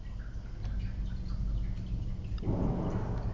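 Plastic hose being pulled off the air-valve fitting on a manometer board: a few faint clicks, then a short rustling scrape about two and a half seconds in, over a steady low hum.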